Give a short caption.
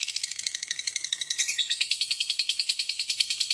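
Fischer's lovebird singing.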